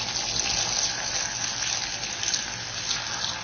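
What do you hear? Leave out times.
Jalebi batter frying in hot oil in a kadhai.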